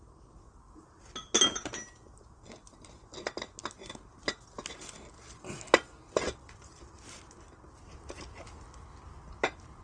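Steel parts of a Citroën 2CV front axle arm and hub clinking and knocking together as they are handled on a steel block during kingpin removal. Sharp clinks come at irregular intervals; the loudest, about one and a half seconds in, rings briefly.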